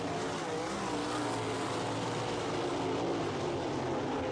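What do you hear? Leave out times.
Winged 360 sprint cars' V8 engines at racing speed, their pitch rising and falling continually as the drivers get on and off the throttle through the turns and down the straights.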